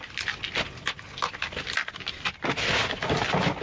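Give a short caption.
A plastic carrier bag and plastic packaging rustling and crinkling in irregular bursts as wrappings are handled and dropped in, with scattered small clicks from boxes and packaging.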